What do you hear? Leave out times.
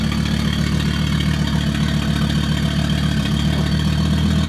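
Volvo V70 XC's turbocharged inline-five engine idling steadily.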